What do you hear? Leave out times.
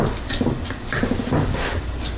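Hands pressing and mashing raw ground beef flat in a glass baking dish: soft squishing, with a few irregular light taps against the glass.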